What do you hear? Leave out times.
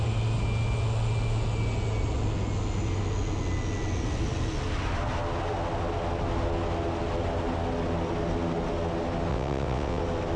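Quest Kodiak's PT6A turboprop running at taxi power, with a steady low propeller drone and a high turbine whine.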